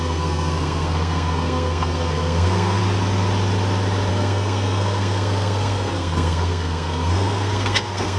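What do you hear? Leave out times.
Princeton PB50 truck-mounted forklift's engine running steadily while it drives the hydraulics to raise the mast.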